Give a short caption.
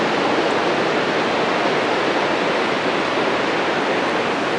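Steady rush of Atlantic surf breaking along a sandy beach, a continuous even roar with no single wave standing out.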